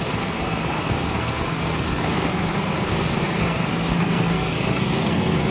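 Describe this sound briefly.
Truck engine idling steadily close by.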